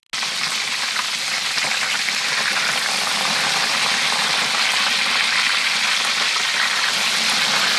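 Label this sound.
frying oil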